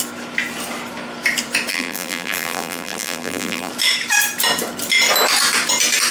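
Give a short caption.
Spoons and forks clinking irregularly against plates and bowls as people eat, over a steady low hum.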